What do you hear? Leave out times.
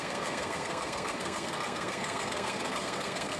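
Pakistan Railways HBU-20 class diesel-electric locomotive passing slowly, its engine running and its wheels rolling over the rails.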